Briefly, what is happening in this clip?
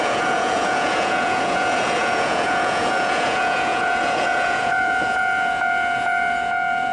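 A level-crossing warning bell sounds steadily while an electric commuter train rolls past on the line.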